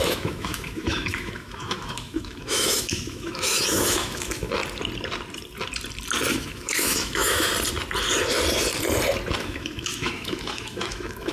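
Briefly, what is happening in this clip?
Close-miked eating by several people: wet chewing and slurping of saucy braised monkfish and bean sprouts.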